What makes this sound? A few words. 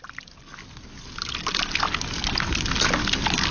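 water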